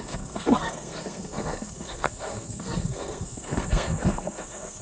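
Mountain bike on a rough, technical trail: irregular knocks and rattles. Insects keep up a steady high-pitched chirring in the background.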